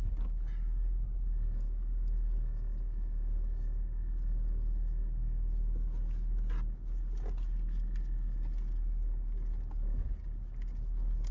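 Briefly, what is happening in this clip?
Inside a moving car: a steady low engine and road rumble, with scattered light clicks and rattles.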